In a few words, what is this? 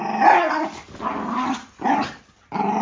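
dog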